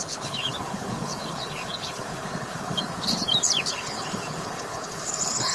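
Male whinchat singing: short phrases of scratchy, high whistled notes, the busiest burst about two and a half to three and a half seconds in.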